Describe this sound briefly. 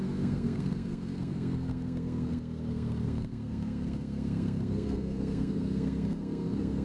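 Motorcycle engine heard from a camera mounted on the bike while riding at a steady cruise.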